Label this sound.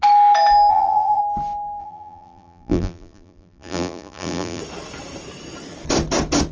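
doorbell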